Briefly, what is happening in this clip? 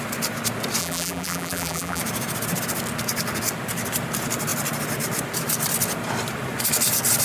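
A wooden rocking chair being hand-sanded with a sanding sponge: scratchy back-and-forth rubbing strokes.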